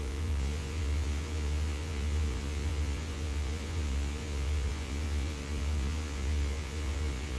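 Steady low rumble of traffic on the highway below, heard from high above, with a constant hum over it and no sirens or sudden sounds standing out.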